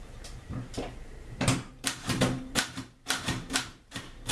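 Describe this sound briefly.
Manual typewriter being typed on.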